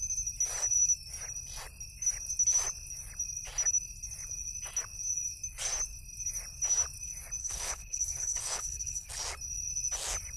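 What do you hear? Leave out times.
Insects calling steadily.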